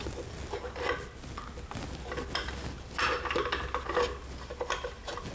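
Light metallic clinks and small knocks as parts are handled and fitted at the front of a Ford 302 small-block V8 on an engine stand. They come irregularly, with the sharpest ones clustered about three seconds in.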